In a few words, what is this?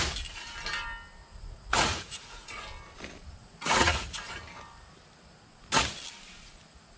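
scythe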